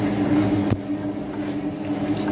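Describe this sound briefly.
A wooden spatula stirring and turning chicken pieces in a stainless steel pot.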